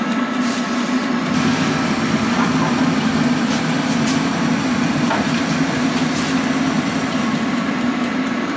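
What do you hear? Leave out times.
Monsieur Cuisine Plus kitchen machine steam-cooking: a steady low hum with a hiss of water boiling in the bowl beneath the steamer, and a few faint ticks.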